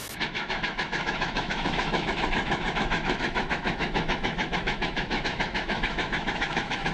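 Double-headed steam locomotives, Sierra Railway No. 28 among them, working hard. Their exhaust chuffs begin about half a second in and come fast and close together, about seven a second.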